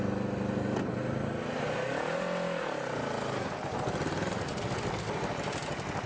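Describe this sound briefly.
Go-kart engine running hard under load, revving up and down several times as the kart pulls against a tractor in a tug of war.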